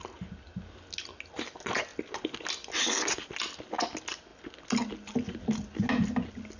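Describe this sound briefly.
Close-miked eating sounds of a man eating fish pepper soup with his fingers: wet chewing, lip smacks and clicks, with a few louder sucking bursts.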